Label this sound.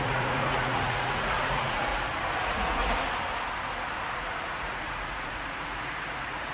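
background noise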